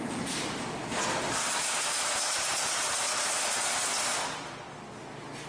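A loud, steady rushing hiss that comes in about a second in and cuts off sharply about four seconds in, over a duller background noise.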